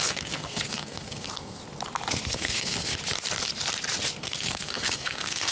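Magazine paper being ripped and crumpled by hand and bitten, a run of irregular crackles and rips that thins out briefly about two seconds in and then picks up again.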